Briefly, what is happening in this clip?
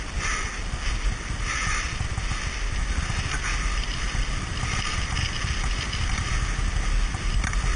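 Mountain bike riding a dirt forest trail: steady low wind noise on the microphone and tyre rumble, with scattered knocks and rattles from the bike over bumps.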